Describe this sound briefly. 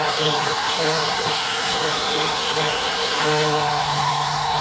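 Pneumatic reciprocating air saw cutting the steel reinforcement plate along the edge of the fiberglass floor hole, running steadily at an even pitch.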